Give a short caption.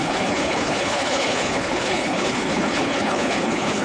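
Freight train of open-top wagons passing close by at speed: a steady, loud rumble and clatter of wheels over the rails.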